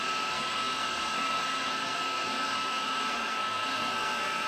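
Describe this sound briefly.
CNC milling machine spindle running steadily while an end mill cuts along the inside pocket wall of a cast iron part: a constant mechanical whine with steady high tones and no change in pace.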